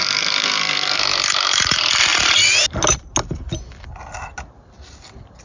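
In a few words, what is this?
drill and hammer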